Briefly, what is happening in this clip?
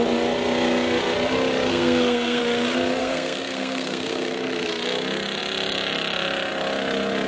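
Pickup truck engine running hard at high revs, its pitch held nearly level with small rises and dips, as it drags a weighted pulling sled down a truck-pull track.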